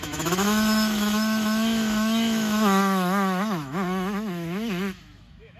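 Small two-stroke youth motocross bike engine running and revving, with quick throttle blips in the second half, then cutting off suddenly about five seconds in.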